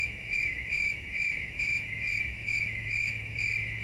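Crickets chirping faintly in an even, unbroken rhythm, roughly two to three chirps a second.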